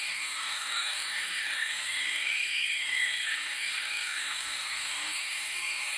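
Small twin-rotor toy RC helicopter's motors and rotors whining, with two pitches that slide past each other: one rising, the other falling, crossing about halfway through.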